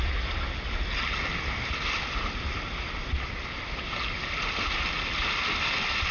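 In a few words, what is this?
boat hull water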